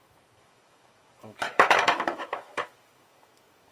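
A clatter of metal hand tools and small metal parts on a wooden tabletop, starting about one and a half seconds in and lasting just over a second: a rapid run of clinks and knocks as a screwdriver is put down and pliers are picked up.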